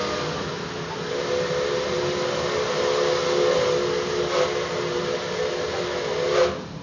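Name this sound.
steam whistle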